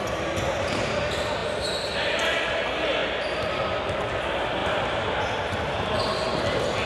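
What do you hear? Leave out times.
Basketballs bouncing on a hardwood gym floor, irregular thuds from several balls at once, over the chatter of players' voices, all echoing in a large gym.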